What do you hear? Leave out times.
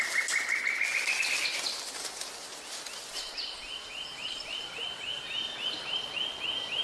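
Birds calling in forest ambience: a fast run of short repeated notes that climbs a little in pitch and quickens.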